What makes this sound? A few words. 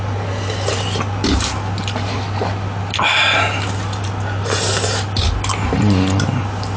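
eating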